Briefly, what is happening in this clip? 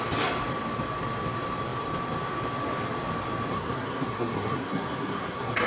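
Steady mechanical background hum with a constant high-pitched whine, broken by a few separate sharp taps.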